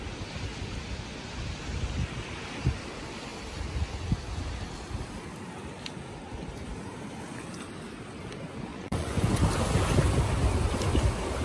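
Sea washing over a rocky shore, with wind buffeting the microphone. The wind noise steps up abruptly louder near the end.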